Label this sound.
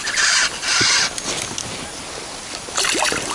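fish landing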